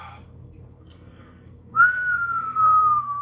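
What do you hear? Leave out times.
A man blows out a sharp breath.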